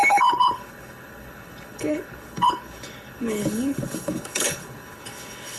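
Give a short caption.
Weather alert radio's siren test.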